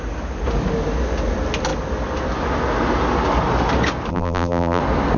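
Electric Sóller tram running along its track, a steady rumble of motors and wheels on the rails, with two sharp clicks about one and a half and three and a half seconds in.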